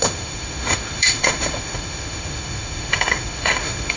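Light clicks and taps of a small plastic miniature refrigerator being handled, set down on a cardboard box and its tiny door swung open. The clicks come in a few small clusters, about a second in and again after three seconds.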